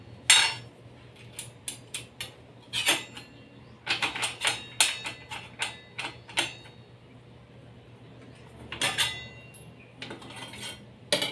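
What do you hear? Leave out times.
Metal clinks, taps and rattles of a circular saw blade being changed by hand: the arbor bolt, washers, blade and hex key are knocked and set down.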